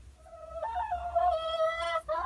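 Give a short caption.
Hen clucking and squawking in three runs of loud, rapid pulsed calls, the last one shorter and softer. It is the loud complaint of a hen kept from a nest box that another hen is hogging.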